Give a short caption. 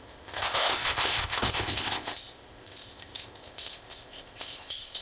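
Kitchen handling noises as ground sage is measured out: spice containers and small utensils clatter and clink.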